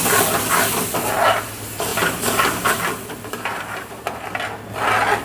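Metal ladle stirring and scraping around a metal pan of chicken pieces in freshly added chicken stock, in repeated strokes, over the sizzle of the hot liquid. A steady low hum runs underneath.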